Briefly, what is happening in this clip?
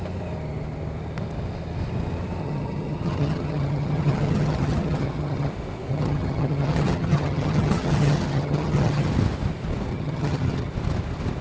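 Honda Gold Wing's flat-six engine pulling away at low speed with a steady hum that slowly rises.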